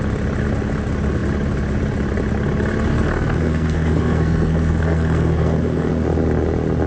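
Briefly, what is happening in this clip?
Cessna 172's piston engine and propeller running as the plane taxis across grass, heard from inside the cabin.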